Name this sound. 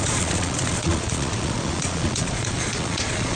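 glitter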